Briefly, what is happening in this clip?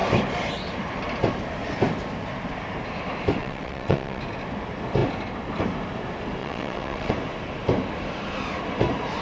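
Tank wagons of a slow freight train rolling past, their wheels knocking over a rail joint in evenly spaced pairs of clacks, two axles of each bogie in turn, over a steady rumble of wheels on rail.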